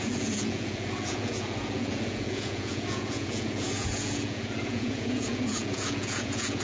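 Pencil scratching on lined paper while drawing: a run of short strokes, with a longer stroke about three and a half seconds in. A steady low hum lies underneath.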